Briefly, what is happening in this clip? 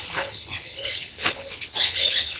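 Hands packing wet mud into a wooden adobe brick mould: irregular short slaps, knocks and scrapes as the mud is pressed in and the top smoothed. Hens cluck and small birds chirp in the background.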